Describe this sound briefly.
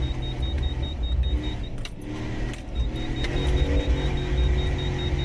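Toyota 4Runner's 4.7-litre V8 revving hard with the tyres spinning in sand, close and loud under a dense rush of noise.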